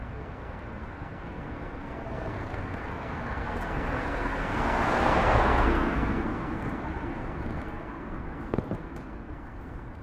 Lancaster Gate, Londres, Royaume-Uni - Craven Terrace
Ambiance in the morning, Craven Terrace, Zoom H6